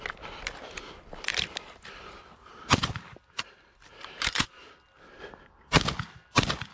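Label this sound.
gunshots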